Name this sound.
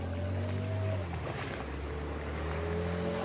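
outboard motor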